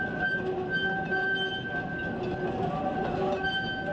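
A train of loaded narrow-gauge peat wagons rolling past, the wheels rumbling steadily on the track with high squeals at several pitches that come and go.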